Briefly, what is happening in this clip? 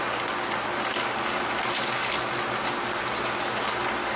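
Shrink film crinkling and rustling as it is handled, with small clicks.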